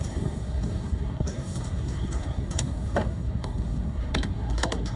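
Steel tongs clicking against a steel container as pineapple pieces are lifted out, a few scattered clicks over a steady low background rumble.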